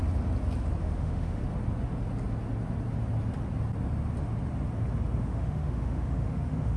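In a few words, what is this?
car exhaust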